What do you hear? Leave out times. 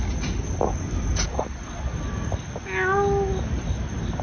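Steady high-pitched drone of a summer insect chorus, with low handling and wind rumble.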